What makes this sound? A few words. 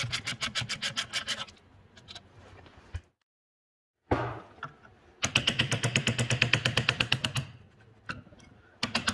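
ratchet wrench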